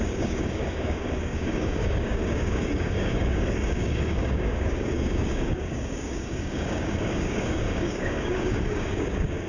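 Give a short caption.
Coal cars of a freight train rolling steadily past, steel wheels rumbling over the rails.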